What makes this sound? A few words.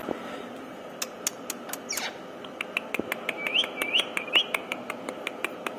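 parakeet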